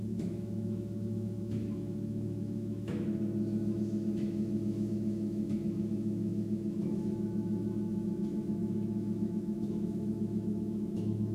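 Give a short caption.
Several seven-metal Tibetan singing bowls ringing together in long, overlapping tones, with a slow wavering beat in the deep hum.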